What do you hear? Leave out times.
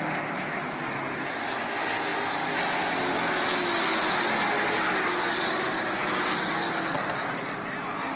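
A pack of race cars running on an asphalt short-track oval. The engines are loud, and their pitch rises and falls as the cars come through the turn and past the grandstand.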